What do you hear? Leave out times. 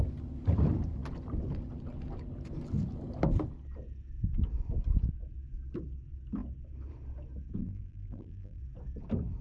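Small fishing boat's engine running under way.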